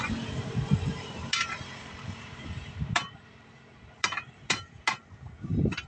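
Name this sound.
hammer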